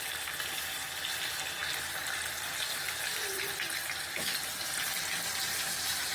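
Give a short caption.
Battered chicken pieces deep-frying in hot oil in a metal pot: a steady sizzling hiss dotted with small crackles and pops.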